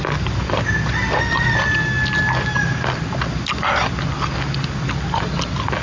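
Crisp crunching and chewing of raw young mango slices, a scatter of sharp crunches with the loudest just after the start and about four seconds in.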